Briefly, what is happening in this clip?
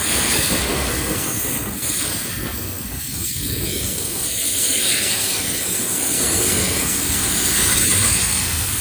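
Double-stack intermodal freight cars rolling past close by: a steady rumble and rattle of steel wheels on rail.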